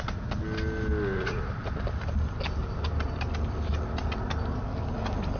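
Roasted grasshoppers being eaten by hand: scattered light clicks and crackles of picking them off a leaf and chewing, with a brief hummed "mm" about a second in, over a steady low rumble.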